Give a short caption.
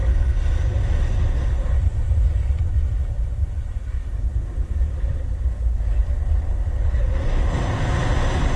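Skis sliding and scraping over packed, groomed snow on a downhill run, under a steady rumble of wind buffeting the body-mounted camera's microphone.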